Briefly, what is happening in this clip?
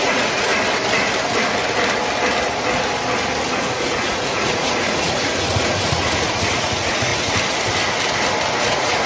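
O scale model trains running on the layout's track: a steady rumble of wheels and motors with a faint hum.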